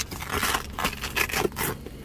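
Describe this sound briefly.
Fabric bolster cover rubbing and rustling as hands tuck it into the seat, with a few short rasping tears of Velcro.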